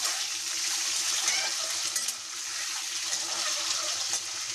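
Whole peeled boiled eggs sizzling in hot oil in a kadai, being lightly fried: a steady crackling hiss of frying oil.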